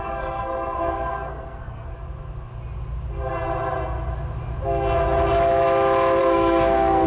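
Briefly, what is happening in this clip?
Freight train's diesel locomotive horn sounds two long blasts as it approaches.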